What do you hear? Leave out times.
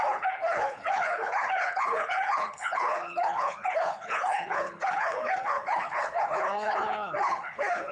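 Many German shepherds in kennel runs barking at once, many calls overlapping in one continuous stretch of barking with no pause.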